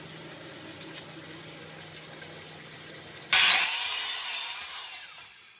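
DeWalt sliding compound miter saw running steadily with a low motor hum. About three and a half seconds in, its blade cuts through a wooden board with a sudden loud rasping noise that fades away over the next two seconds.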